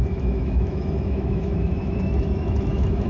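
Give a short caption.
Bombardier CRJ-200's rear-mounted GE CF34 turbofans heard from inside the cabin during taxi: a steady engine hum over a low rumble.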